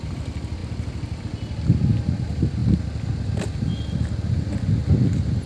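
Road traffic: a motor vehicle running close by, its low rumble surging unevenly from about one and a half seconds in, with a single sharp click midway.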